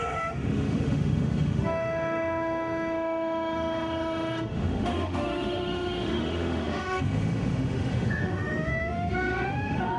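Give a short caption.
Motorcycle engines running as a parade of bikes passes, with horns honking in long, overlapping blasts throughout.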